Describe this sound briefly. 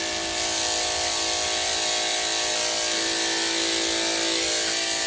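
Corded electric dog grooming clippers with a #7 blade running steadily, a constant motor hum as the blade works through a matted coat.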